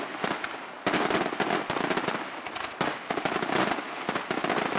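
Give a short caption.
Fireworks display: aerial shells bursting with loud bangs.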